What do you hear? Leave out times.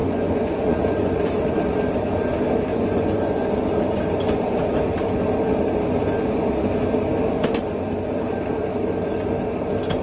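Forging-press machinery running with a steady drone.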